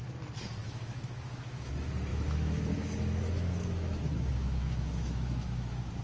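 City street traffic: a motor vehicle's low engine rumble, growing louder about two seconds in and easing near the end.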